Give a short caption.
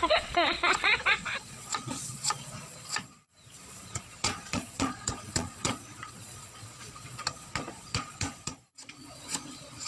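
A knife chopping garlic on a thick wooden chopping board: sharp, irregular knocks, coming in quick clusters.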